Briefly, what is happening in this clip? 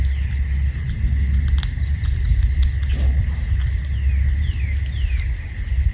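Outdoor garden ambience: a steady low rumble, a steady high insect-like drone, and repeated short chirps that fall in pitch, in twos and threes.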